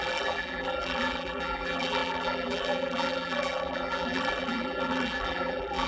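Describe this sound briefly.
Church tower bells pealing, with continuous, closely overlapping strikes, rung at the consecration of the Mass.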